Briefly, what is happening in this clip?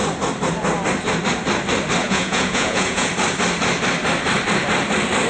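Steam locomotive under steam pulling its coaches.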